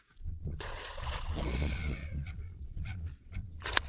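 A hooked redfish splashing and thrashing at the surface during the fight, with a few short sharp splashes near the end. A heavy low rumble runs underneath.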